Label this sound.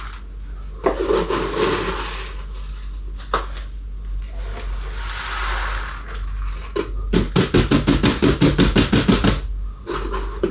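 pouring granules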